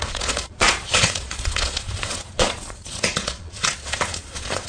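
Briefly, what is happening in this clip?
Blocks of gym chalk being squeezed, snapped apart and crumbled by hand: a continuous run of irregular crunches, with a few louder snaps.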